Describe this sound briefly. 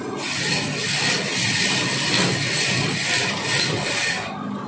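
A hand-held turning chisel cutting a long wooden spindle as it spins on a wood lathe: a steady, rasping scrape of the cut.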